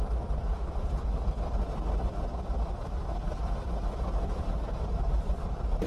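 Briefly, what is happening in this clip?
Automatic car wash heard from inside the car: rotating brushes and water spray washing over the bodywork.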